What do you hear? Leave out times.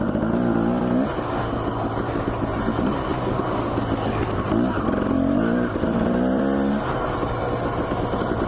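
Dirt bike engine being ridden hard, its pitch rising and falling again and again as the throttle is opened and closed and gears are changed.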